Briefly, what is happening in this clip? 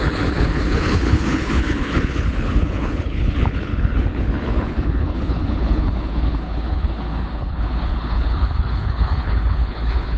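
Airbus A321-200 jet engines running on the runway.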